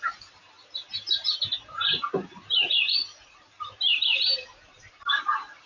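A bird chirping in several short bursts of quick, high calls, with brief pauses between them.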